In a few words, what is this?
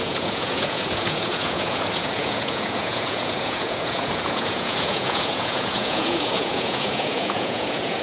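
fountain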